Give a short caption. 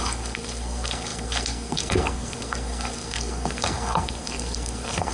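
Wooden spoon and hand mixing raw boneless chicken feet into a thick red chili seasoning in a bowl: irregular wet, sticky squelching, with a few light knocks of the spoon on the bowl.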